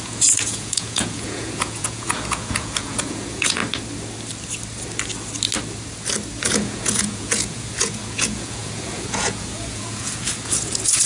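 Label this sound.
plastic container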